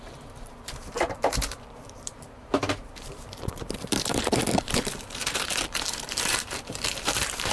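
Clear plastic bag crinkling and rustling as it is opened and the paper manual and sticker sheets are pulled out, with scattered crackles and a loud stretch of about a second around three and a half seconds in.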